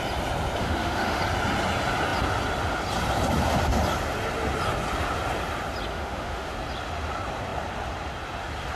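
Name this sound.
wind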